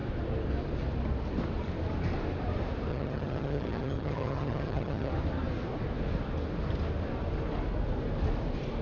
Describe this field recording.
inside the festival circus tent at the 39th moers festival - audience atmosphere and an announcement, soundmap nrw - topographic field recordings and social ambiences